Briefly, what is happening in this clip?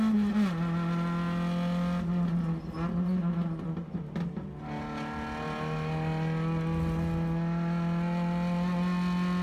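Race car engine heard from inside the car at speed. The note drops and wavers as the car slows for a corner.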